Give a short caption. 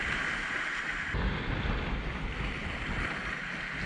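Sea waves washing and breaking against a rocky shore, with wind buffeting the microphone in gusts.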